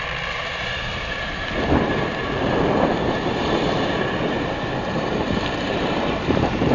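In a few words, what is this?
wind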